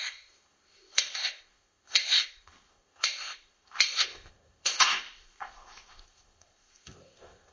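Kitchen knife chopping cucumber into cubes on a glass chopping board: sharp clicks of the blade striking the glass, roughly one a second, fainter in the last few seconds.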